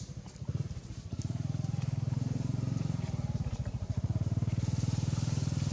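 Small engine running with a fast, even pulse. It grows louder about a second in and again past the middle.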